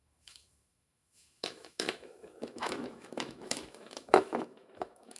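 Handling noise at a table: from about one and a half seconds in, a run of rustling and crinkling with many sharp clicks, the loudest near the end, as a multimeter is picked up.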